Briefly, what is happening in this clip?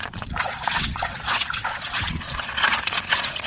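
Hands scooping freshwater snails out of wet mud, with squelching, trickling and sloshing water.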